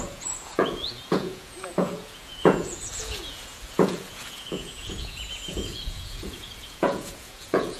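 A steady series of dull knocks, about one every two-thirds of a second, with birds chirping and twittering over them.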